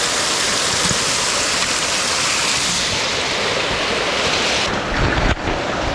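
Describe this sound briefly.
A small mountain waterfall rushing over rocks close to the microphone, a loud, steady rush of water.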